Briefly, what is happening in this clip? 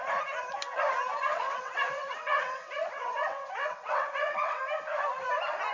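A pack of rabbit-hunting dogs baying nonstop on a running rabbit's trail, many voices overlapping.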